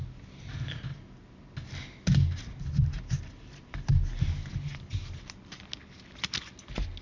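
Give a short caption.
Hands handling sealed trading-card packs on a table: scattered knocks, taps and rustles.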